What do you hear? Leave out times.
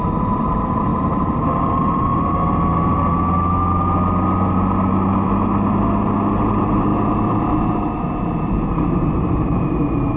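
A vehicle engine running while under way.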